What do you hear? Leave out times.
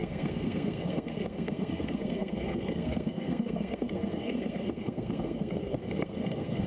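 Narrow-gauge steam locomotive Loch, a Beyer, Peacock 2-4-0 tank engine, running along the line, heard from on board: a steady, continuous rumble of the working engine and its wheels on the rails.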